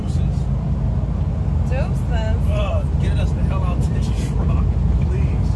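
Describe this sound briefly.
Engine and road noise inside the cab of a moving box truck: a steady low drone, with a person's voice over it at times.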